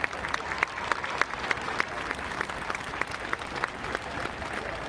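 A stadium crowd applauding, with one person's claps close by standing out about three times a second over the steady wash of the crowd's clapping.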